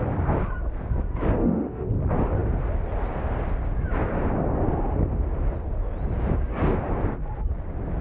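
Wind buffeting the microphone of a high-altitude balloon payload falling under its parachute after the balloon burst: a loud, unbroken rushing noise that swells and drops irregularly.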